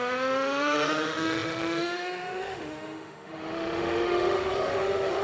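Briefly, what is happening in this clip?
Racing superbike engine at high revs, its pitch climbing as it accelerates hard out of a corner.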